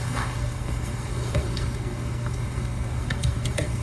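A few light clicks and taps of hands handling the cover and nut on a blower motor's wiring box, over a faint low steady hum.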